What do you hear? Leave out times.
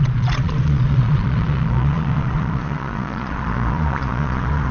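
A steady low motor hum.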